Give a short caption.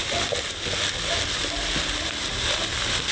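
Squeezed sauerkraut sizzling as it is tipped into hot oil with frying onions in a cast-iron kazan.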